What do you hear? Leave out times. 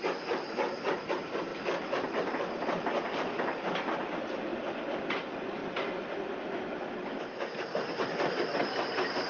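Steam tank locomotive hauling a train, its exhaust chuffing in a steady rhythm that gradually quickens as it moves off.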